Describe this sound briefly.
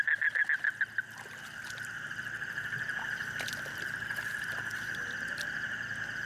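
A chorus of frogs calling steadily.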